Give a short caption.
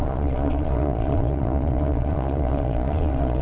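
Loud, steady wind rush on the microphone of a racing bicycle's action camera moving at about 33 mph, a deep rumble with no breaks.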